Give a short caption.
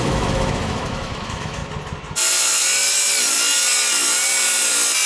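Table saw and Makita circular saw ripping laminated veneer lumber (LVL). It runs as a series of separate cuts, the sound changing abruptly from one to the next.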